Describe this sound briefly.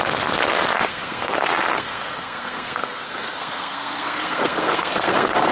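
Ski-Doo snowmobile running along a packed snow trail: engine and track noise mixed with wind rushing over the microphone.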